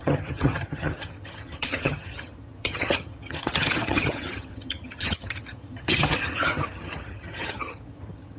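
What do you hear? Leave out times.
A cardboard box being unboxed by hand.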